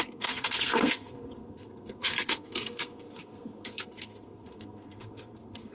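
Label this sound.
plate handling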